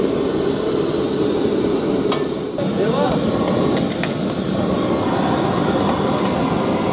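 Open gas burners under high flame running with a steady rush, while a metal ladle clinks and scrapes in a steel frying pan a few times.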